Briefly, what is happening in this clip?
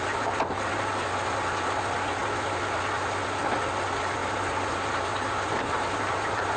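An electric motor running steadily, with a low hum and a faint whine, broken by scattered short clicks and knocks.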